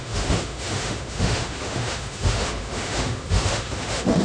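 Large cardboard boxes being handled, the inner box shifting and scraping against the outer one with irregular rustles and light knocks, and a louder bump near the end.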